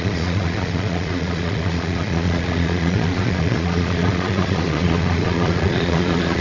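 Passenger train coach running along the track, a steady low rumble of wheels on rails heard from the coach window.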